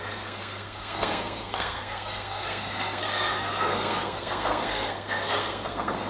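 Rustling of a curtain of ribbon streamers being gathered and hoisted up, over a steady low hum.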